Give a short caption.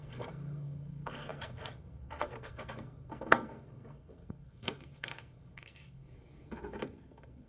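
Scattered light clicks, scrapes and rubbing from hands working a small hatch loose on the underside of a radio-control model plane's fuselage.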